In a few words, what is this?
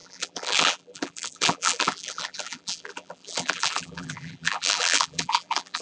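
card packaging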